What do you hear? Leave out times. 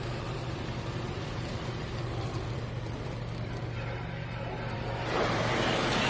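Rinse water from a Belanger Vector Rapid Wash in-bay automatic car wash spraying onto the car, heard from inside the cabin as a steady hiss over a low hum.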